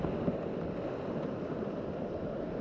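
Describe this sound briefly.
Whitewater rapids rushing and splashing around a kayak on the Kananaskis River, running high on a 55 cms dam release.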